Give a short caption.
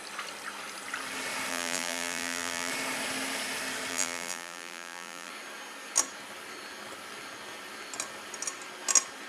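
Electric hand mixer whipping cream in a glass bowl.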